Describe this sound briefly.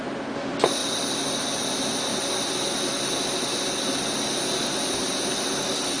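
Steady electrical hum.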